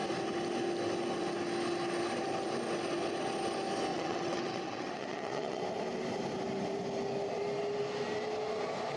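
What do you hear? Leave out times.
Boeing 747-400 jet engines running steadily with a loud whine as the airliner taxis and lines up.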